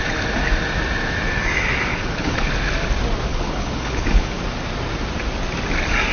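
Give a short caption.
Rowing shell under way: water rushing and gurgling along the hull and around the oars. A steady high whine runs over this for about the first two-thirds and cuts off suddenly.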